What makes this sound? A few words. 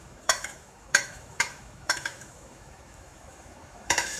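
spoon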